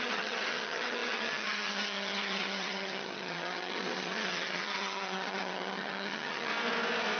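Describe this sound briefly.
A field of short-track stock cars running laps on a small paved oval.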